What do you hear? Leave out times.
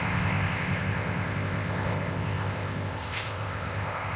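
Diesel engines of a tractor and a JCB backhoe loader running under heavy load as they pull and push a loaded sugarcane trolley.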